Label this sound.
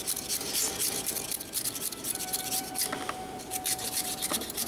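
vegetable peeler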